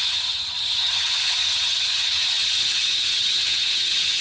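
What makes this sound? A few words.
hiss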